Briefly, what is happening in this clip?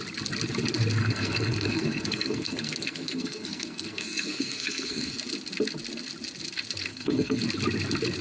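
Underwater sound of scuba divers breathing out through their regulators.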